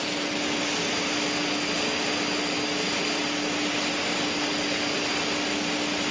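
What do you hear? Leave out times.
Beam saw running during its trimming cycle, its saw motors spinning: a loud, steady, even noise with a constant hum.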